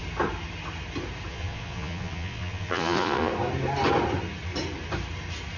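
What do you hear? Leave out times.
Large kitchen knife cutting and scoring a tulingan (bullet tuna) on a plastic cutting board.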